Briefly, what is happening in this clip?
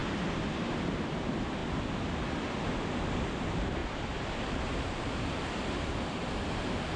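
Sea surf breaking against concrete tetrapods and washing over a pebble shore.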